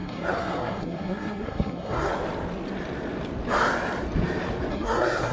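A mountain-bike rider breathing hard while riding: four loud breaths about a second and a half apart, the loudest about three and a half seconds in, over a low wind rumble on the microphone.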